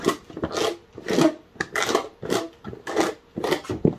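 Cardboard box and paper packaging being handled by hand: a string of short scratchy rustles and scrapes, about two a second.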